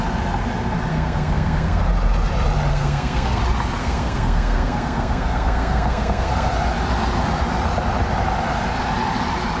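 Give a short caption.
Road traffic on a wet street: cars passing one after another, their tyres hissing on the wet asphalt over a low rumble of engines.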